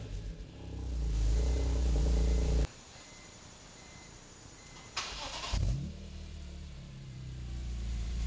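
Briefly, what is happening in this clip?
BMW E46 M3's S54 straight-six on a cold start, heard at the exhaust tips.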